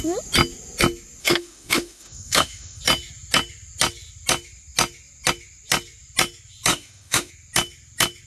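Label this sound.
hammering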